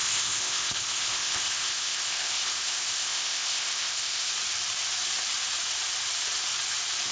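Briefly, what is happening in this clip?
Diced onions and garlic sizzling in hot oil in a wok, being sweated until glassy, with a steady high hiss. A wooden spatula stirs them, with a few faint knocks and scrapes against the pan.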